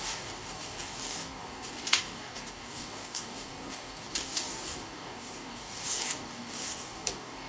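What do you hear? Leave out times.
Oil heating in an empty ridged grill pan on a gas burner: a steady hiss with scattered light clicks and pops.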